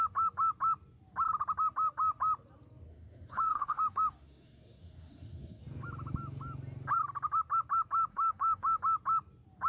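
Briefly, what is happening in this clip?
Female zebra dove (perkutut) lure call. It opens with two short rolling trills.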